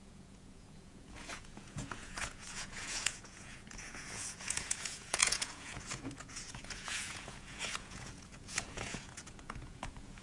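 Pages of a thick collaged paper journal being handled and turned, the paper and stuck-on scraps crinkling and rustling in irregular bursts with small clicks, busiest in the middle.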